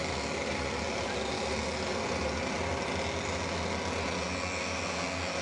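A pack of 100cc two-stroke racing karts passing close by at speed, many high-revving engines buzzing over one another in a steady, loud drone.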